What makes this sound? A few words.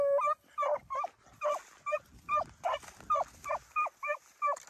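beagle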